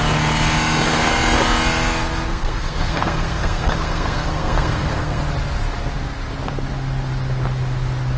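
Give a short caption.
Porsche 944 Spec race car's four-cylinder engine heard from inside the cabin at part to full throttle. The note drops in pitch as the car slows, with a few brief dips as the driver lifts and changes down from fourth to third gear.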